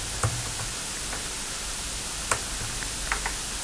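Computer keyboard keys being typed: a few faint, irregular clicks.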